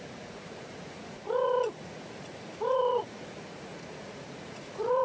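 A chicken calling three times, each call a short, drawn-out pitched note about half a second long, spaced a second or two apart.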